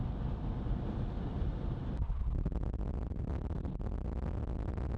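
Car driving at highway speed: steady low engine and road rumble, turning about one and a half seconds in to a choppier rush of wind buffeting at an open side window.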